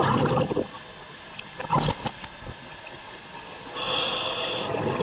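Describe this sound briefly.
Scuba diver breathing through a regulator, heard underwater: a burst of exhaled bubbles, a quiet spell with a single click, a short hiss.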